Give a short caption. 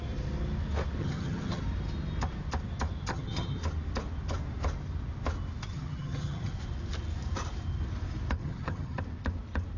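Cleaver chopping cucumber and roast meat on a thick round wooden chopping block: quick strikes in runs, with short pauses between them. A steady low rumble of street traffic runs underneath.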